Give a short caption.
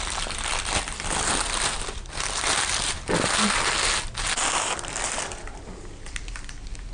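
Clear plastic wrapping crinkling and rustling as it is worked and pulled off a potted plant.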